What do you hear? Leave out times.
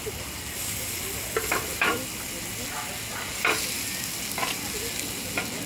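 Metal spoon scraping and clacking against a wide steel pan as meat and sliced onions are stirred over a wood fire, a handful of sharp clacks at irregular intervals over a steady faint frying sizzle.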